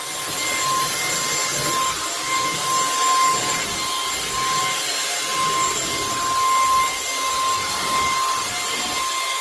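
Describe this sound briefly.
Lupe Pure cordless stick vacuum running on a hard floor: a steady high motor whine over a constant rushing hiss of air.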